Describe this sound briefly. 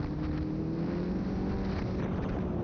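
Yamaha Apex GT snowmobile's four-cylinder four-stroke Genesis engine running under way on a trail, its pitch climbing and dropping several times with the throttle and holding steady for long stretches, over wind and track noise.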